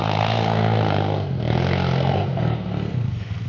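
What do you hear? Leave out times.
Pitster Pro pit bike's big-bore single-cylinder four-stroke engine revving up and down as it is ridden.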